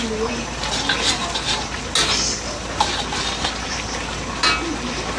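Metal spatula clinking and scraping against a wok during stir-frying: three sharper strikes about two seconds apart, with lighter taps between them.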